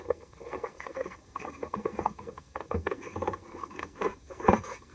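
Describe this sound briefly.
Honda plastic fuel pump module being worked out through the fuel tank opening: irregular plastic clicks, knocks and scraping as it is tilted and handled.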